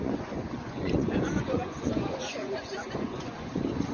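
Wind noise on the microphone, with indistinct chatter from nearby spectators.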